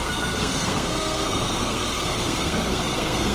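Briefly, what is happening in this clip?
Tractor-driven firewood processor running steadily as it cuts and splits logs, the tractor engine and machine making one continuous loud noise, with a few knocks as split pieces drop out.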